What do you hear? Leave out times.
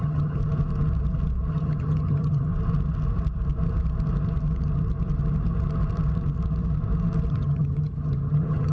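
Wind rushing over an action camera's microphone on a road bike at about 40 km/h, with road noise from the wet tarmac: a loud, steady rumble with a faint steady hum above it.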